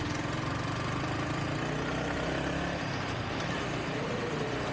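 Motorcycle engine running steadily as it is ridden along a road in traffic, under a steady rush of wind and road noise.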